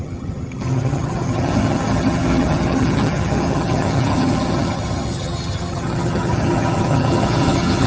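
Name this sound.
backhoe loader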